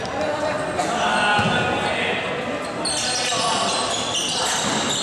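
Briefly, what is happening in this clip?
Basketball game sounds in an echoing gym: a basketball bouncing on the court, sneakers squeaking, and players' voices calling out.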